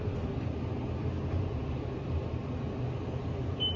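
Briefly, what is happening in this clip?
Elevator car travelling down, with a steady low hum from the ride.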